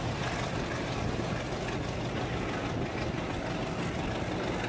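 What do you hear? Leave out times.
Diesel locomotive engine running steadily, with the running noise of the train's coaches, heard from an open carriage window inside a brick tunnel.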